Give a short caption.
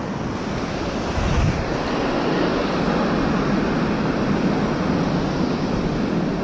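Wind buffeting the microphone over choppy open sea, with the steady wash of water around the kayak.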